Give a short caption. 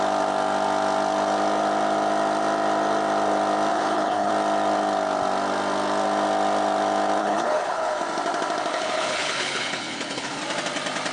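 Small 63cc two-stroke petrol generator engine running at a steady speed.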